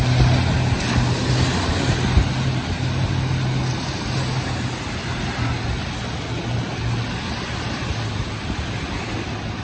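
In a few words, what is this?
outboard motor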